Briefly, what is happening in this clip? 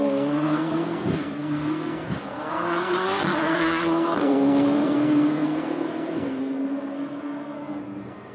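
A race car's engine accelerating hard through the gears.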